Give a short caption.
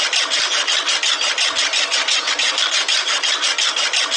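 Small toy DC motor running at a steady high buzz, driving a homemade miniature chaff cutter's flywheel through a rubber-band belt as grass is fed in to be chopped.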